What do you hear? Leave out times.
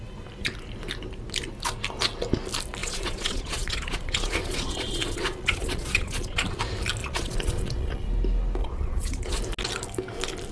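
Close-miked wet squelching and smacking of rice and oily mutton curry gravy being mashed and mixed by hand, a dense run of small sticky clicks, with chewing and mouth sounds.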